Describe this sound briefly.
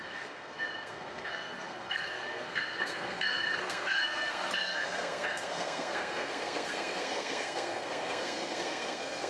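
Amtrak Acela Express trainset going by.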